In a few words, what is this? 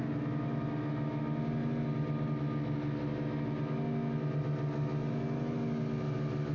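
outboard motor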